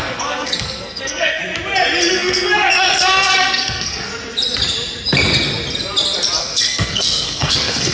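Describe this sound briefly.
Basketball game sounds in a large gymnasium: the ball bouncing on the hardwood floor, amid the voices of players and spectators calling out.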